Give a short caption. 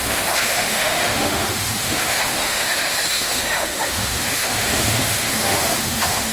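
High-pressure washer spraying water: a loud, steady hiss of spray.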